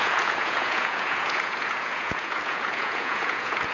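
Audience applauding steadily, a hall full of people clapping, with one sharp knock a little past two seconds in.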